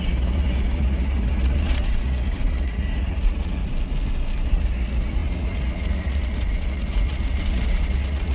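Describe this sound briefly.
Car driving on a wet road in rain, heard from inside the cabin: steady tyre, road and rain noise over a heavy low rumble.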